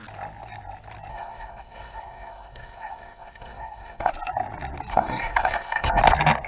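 Boat motor running with a steady hum while trolling, with a series of sharp knocks and clunks in the last few seconds.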